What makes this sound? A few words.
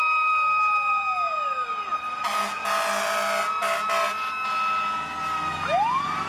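siren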